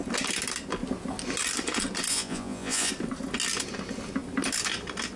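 Socket ratchet clicking in short, uneven bursts, several a second, as the handle is swung back and forth on a 17mm socket, working a sealant-locked fitting on the steel lid of a paint pressure tank.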